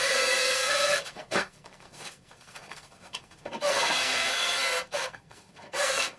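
Cordless drill-driver running in four bursts at a steady pitch, two of about a second and two shorter ones near the end, backing screws out of wooden battens. A sharp knock falls between the first two bursts.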